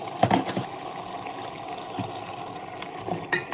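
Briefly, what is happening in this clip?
A spoon stirs mince and stock in a stainless steel multicooker pot.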